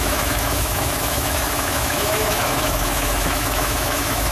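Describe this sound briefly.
Steady hiss and low rumble of a pot of sliced onions, carrots and sweet peppers cooking on the stove, with a few faint clicks.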